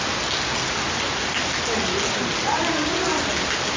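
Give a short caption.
Steady rain falling on puddled mud and leaves, an even hiss with a few sharper single drops ticking now and then.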